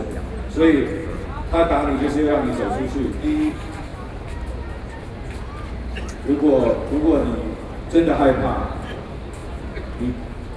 Executive Yuan, Taiwan - Occupied Executive Yuan
Protest, University students gathered to protest the government, Occupied Executive Yuan
Binaural recordings